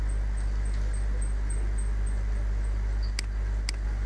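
Steady low electrical hum and hiss from the recording setup, with two short clicks about half a second apart near the end.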